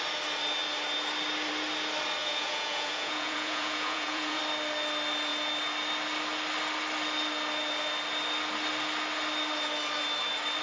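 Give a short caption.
Table-mounted router running steadily with a constant whine as it trims the edge of a laminated wooden drum hoop with a flush-trim bit.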